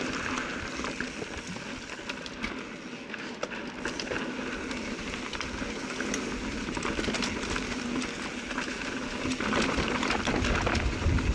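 Mountain bike rolling over rocky ground: tyres crunching over rock and grit with frequent clicks and rattles from the bike. It gets louder about nine and a half seconds in.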